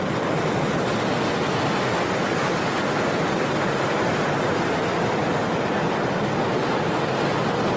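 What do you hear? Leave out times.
Ocean surf.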